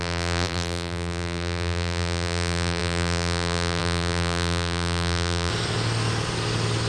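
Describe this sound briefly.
Turbocharged farm stock diesel tractor under full throttle pulling a sled.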